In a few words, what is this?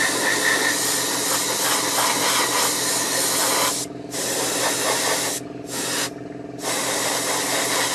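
airbrush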